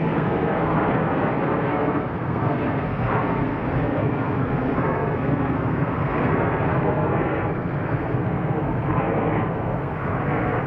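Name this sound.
jet engine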